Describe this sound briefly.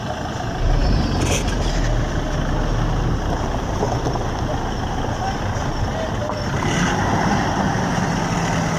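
Off-road 4x4 vehicles driving slowly along a rocky gravel track, their engines running steadily.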